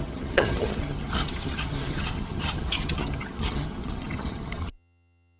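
Someone eating: a run of small crunches and clicks, then the sound cuts off suddenly about four and a half seconds in.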